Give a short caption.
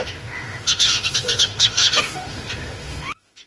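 Animal calls: many short, clucking calls throughout, with a handful of longer cries whose pitch rises and falls.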